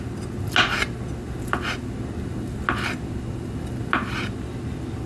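Chef's knife slicing a small boiled potato on a plastic cutting board: five separate knocks of the blade on the board, about a second apart.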